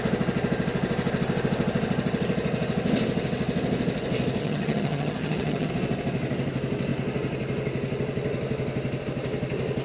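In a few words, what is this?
sawmill engine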